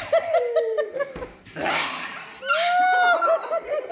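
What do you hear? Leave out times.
People laughing in several bursts.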